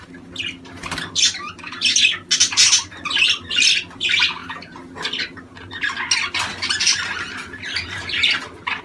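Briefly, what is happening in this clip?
Budgerigars in mating-season chatter.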